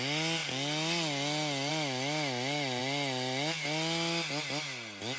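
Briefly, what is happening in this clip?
Stihl MS 881 large-displacement two-stroke chainsaw running at full throttle while cutting through a tree trunk, its engine pitch dipping and recovering as the chain bogs under load in the wood, with a few brief deeper dips.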